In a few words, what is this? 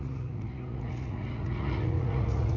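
engine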